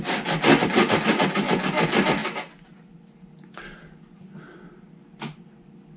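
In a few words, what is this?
servo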